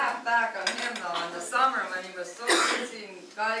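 Speech: a man talking to an audience in a hall, with a brief harsh burst of noise nearly three seconds in.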